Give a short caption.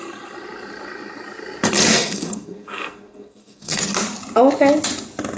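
Fidget spinners being stacked and spun on a glass tabletop.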